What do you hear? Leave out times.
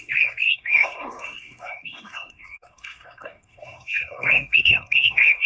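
Red-billed leiothrix singing.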